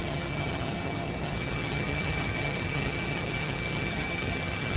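Steady jet airliner noise on an airport apron: a constant rumble and hiss with a high whine held on one pitch.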